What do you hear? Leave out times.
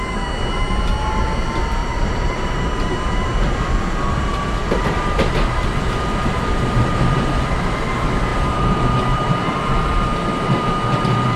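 R32 subway train running on the rails, a steady loud rumble and clatter of wheels on track.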